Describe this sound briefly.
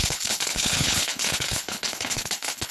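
Ground fireworks going off.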